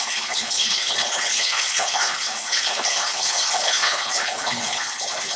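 Water from the ram pump's supply line running steadily into a 30-gallon plastic tank, splashing onto the shallow water at its bottom: the pump is delivering water.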